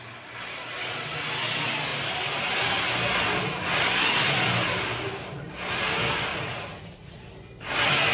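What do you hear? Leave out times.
Electric drill spinning a spring-cable drain-cleaning drum to clear a blocked floor drain.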